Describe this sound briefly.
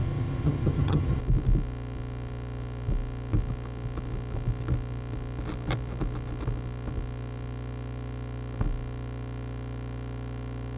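Steady electrical hum made of many fixed tones.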